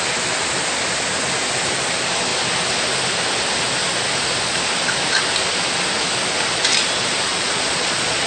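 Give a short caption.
Steady, even hiss throughout, with a few short sharp clicks as a screwdriver works the screws out of the metal case of a fibre media converter.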